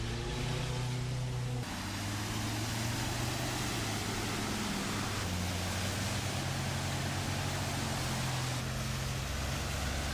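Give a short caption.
A 4x4's engine running, heard from inside the cab on a muddy off-road track.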